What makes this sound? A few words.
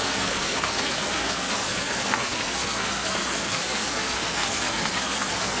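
rain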